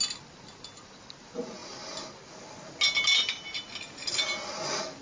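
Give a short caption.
Small metal saw vise parts clinking and rattling together in the hands.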